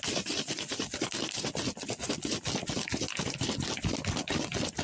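An empty water bottle holding instant coffee, sugar and a little water being shaken hard to whip the mixture into foam, with rapid, even clicking and rattling, many strokes a second.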